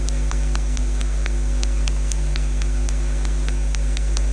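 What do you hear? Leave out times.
Fingernails tapping out a text on the touchscreen of an older LG phone.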